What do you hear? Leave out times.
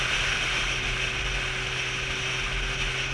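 Motorcycle engine running at a steady cruise, heard from on the bike with wind and road noise rushing past.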